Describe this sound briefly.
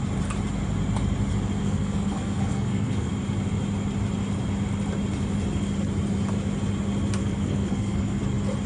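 Steady low machine hum with a rumble underneath, unchanging.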